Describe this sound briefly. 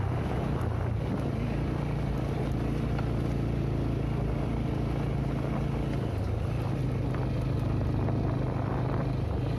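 Motorcycle engine running steadily while riding over a rough dirt track, with wind buffeting the microphone.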